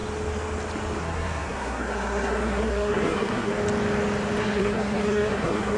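Approaching commuter-train locomotive, a Bombardier ALP-45DP dual-mode unit, running with a steady hum. Wind buffets the microphone right at the start, and a low rumble fades out about halfway through.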